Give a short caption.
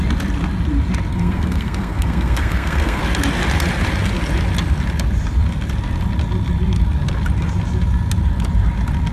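Lionel Polar Express O-gauge model steam locomotive running on its track.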